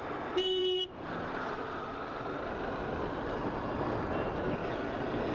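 A vehicle horn blasts once, for about half a second, about half a second in, over the steady wind rush and engine and road noise of a moving motorcycle.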